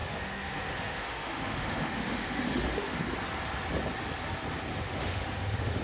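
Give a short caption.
A fire engine's low engine rumble as it pulls out of the station.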